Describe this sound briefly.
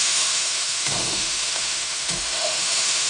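Chopped tomatoes, onions and cumin sizzling in hot oil in a nonstick wok, stirred with a spatula, with a short sharp click of the spatula against the pan now and then.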